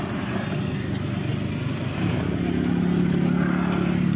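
Roadside traffic hum, with a motor vehicle's engine passing close by: it grows louder from about halfway through and fades again near the end.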